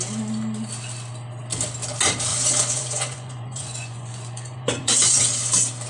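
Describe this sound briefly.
A utensil scraping and clinking against a stainless steel cooking pot as caramel popcorn is scooped out into a bowl, with the popcorn rustling.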